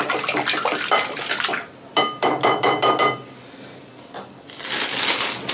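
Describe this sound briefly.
Silicone whisk beating a thin French toast batter in a glass bowl: wet sloshing with quick clicks.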